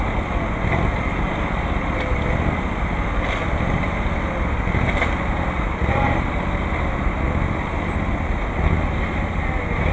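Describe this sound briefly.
Tractor engine running steadily: a continuous low engine drone with no change in speed.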